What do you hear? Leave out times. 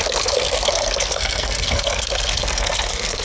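Tiered garden fountain running, water spilling from bowl to bowl in a steady trickle and splash.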